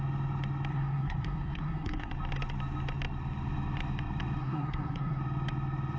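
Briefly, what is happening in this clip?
A vehicle's engine running steadily while driving, its pitch shifting a little now and then, over road noise, with scattered light clicks and knocks.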